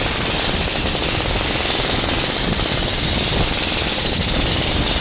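RYU RDH 50 electric demolition hammer running continuously, its chisel bit striking in very rapid blows as it breaks up a concrete floor slab.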